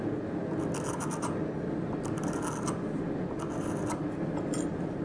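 Steel scriber scratching a line along a square into layout fluid on a mild steel bar, in about five short scraping strokes roughly a second apart.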